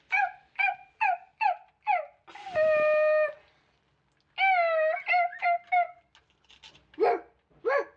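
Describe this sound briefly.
Puppies yipping and barking.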